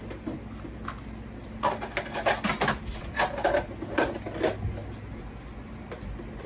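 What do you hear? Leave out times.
Dishes and kitchenware clinking and clattering as they are washed and put away.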